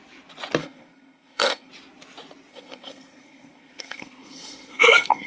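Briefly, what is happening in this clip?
A person imitating hiccups.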